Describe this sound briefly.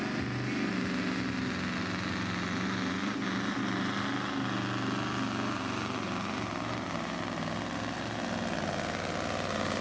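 Supersport pulling truck's turbocharged diesel engine running flat out under load while dragging the weight sled, with a high turbo whistle rising slowly in pitch.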